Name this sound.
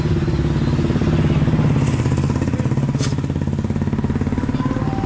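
motor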